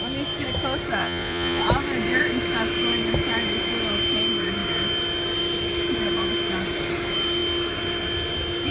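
Handheld 12-volt car vacuum (a combined vacuum and air-pump unit) running steadily as it sucks debris off car carpet: an even motor hum with a constant high whine over the rush of air.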